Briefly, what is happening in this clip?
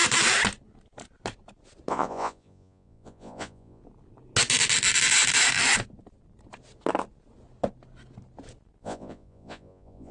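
Ceramic skateboard bearings being levered out of urethane wheels on a bench-mounted bearing puller: about ten short scraping rasps.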